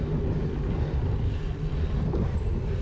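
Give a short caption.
Wind buffeting the microphone over the steady rumble of a cyclocross bike ridden over dry dirt, with a few light rattles.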